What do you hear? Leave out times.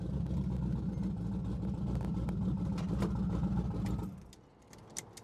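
Twin-turbo first-generation Chevrolet Camaro's engine running loudly at low speed with an uneven, lumpy beat as the car rolls past.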